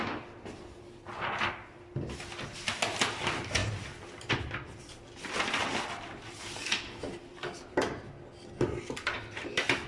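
Drawing instruments working on paper on a drafting board: irregular scratches and light clicks of a compass and pencil marking off distances, with a ruler handled now and then.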